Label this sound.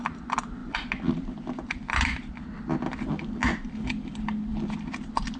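object handling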